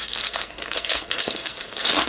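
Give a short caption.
Plastic-foil wrapper of a 2018 Panini Origins football card pack being torn open and crinkled by hand.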